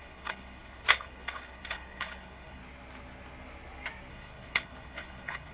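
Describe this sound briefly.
Irregular light clicks and taps of 12-gauge shotgun shells and the parts of a homemade shotgun being handled with gloved hands.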